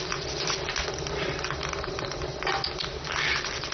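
Brass oil lamp being handled and rubbed with a cloth: small irregular metallic clicks and taps, with two sharper clicks about three seconds in, over a low steady hum.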